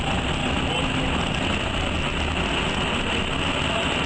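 NovaBUS RTS city bus running along the road, heard from inside the cabin: a steady low engine and road rumble with a constant haze of ride noise.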